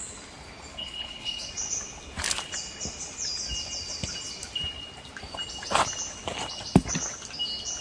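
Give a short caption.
Forest birds calling, with short high chirps and quick trills, over a thin high steady tone that keeps breaking off and coming back. Scattered crunches and clicks of footsteps on the track.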